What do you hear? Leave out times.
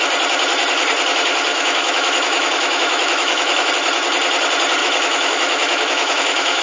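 Factory machinery running steadily with a fast, even mechanical clatter that never lets up.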